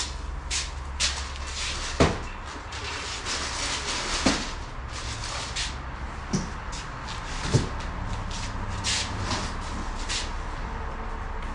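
Parts boxes and packaging being handled and rummaged through on top of a tool chest: cardboard and plastic rustling with several knocks, the sharpest about two seconds and nearly eight seconds in, over a steady low hum.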